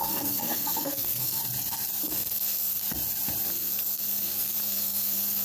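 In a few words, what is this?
frying food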